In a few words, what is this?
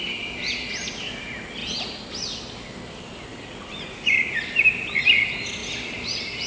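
bird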